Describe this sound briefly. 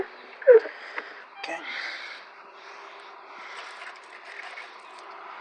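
Hand pump of a pump-up garden sprayer being worked to pressurise the tank.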